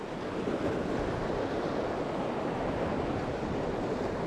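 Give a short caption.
Sea surf washing over shore rocks.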